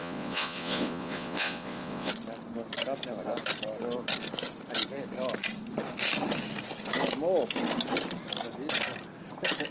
Cloghcarrigeen East, Co. Tipperary, Ireland - Richard Digging
Sounding Lines
by artists Claire Halpin and Maree Hensey
31 March, 11:01